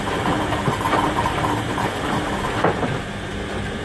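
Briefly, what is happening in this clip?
Two Beko front-loading washing machines running a delicate wash side by side: drums turning wet laundry, with sloshing water, a motor hum and a patter of small knocks.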